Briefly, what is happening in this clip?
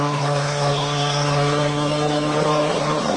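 2004 Dodge Ram's 5.9-litre Cummins inline-six turbodiesel pulling a sled at full load, with a high whistle climbing at the launch.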